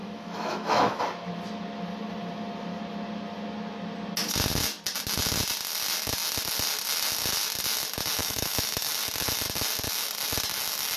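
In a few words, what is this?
MIG welder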